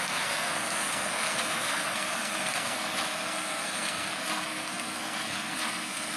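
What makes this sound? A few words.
tractor and baler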